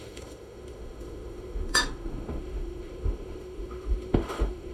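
A metal spoon clinks sharply against a glass mixing bowl about two seconds in while scooping samosa filling, with a softer knock near the end and a few faint taps. A steady faint hum runs underneath.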